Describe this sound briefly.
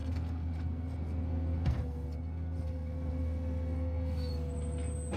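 Skid loader engine running steadily under load, with a higher steady whine over it, while the bucket scrapes and pushes manure; a few short clanks come through.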